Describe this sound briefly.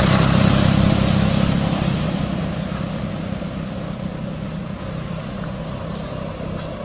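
A motor vehicle passing by.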